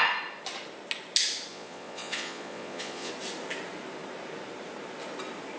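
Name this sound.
baking dish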